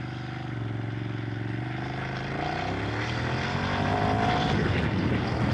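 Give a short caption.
Ducati Streetfighter 848's L-twin engine pulling away from a standstill.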